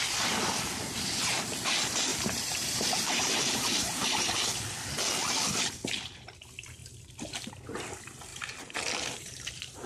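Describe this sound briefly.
Garden hose stream splashing onto a wet concrete patio, swelling and fading in uneven surges as dogs bite and snap at the water.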